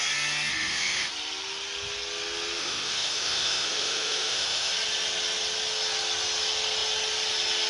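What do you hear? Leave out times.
Corded handheld power tool cutting into the rusted steel base of a wooden 4x4 porch post: a steady cutting hiss over the motor, whose pitch sags and recovers several times as the tool bites into the metal and eases off.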